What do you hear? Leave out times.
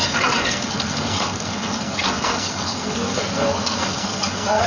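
Diced meat sizzling in hot oil in a black wok, stirred with long wooden cooking chopsticks that knock and scrape against the pan now and then.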